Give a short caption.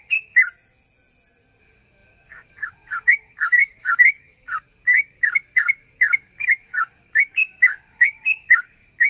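Yellow-vented bulbul (trucukan) singing vigorously.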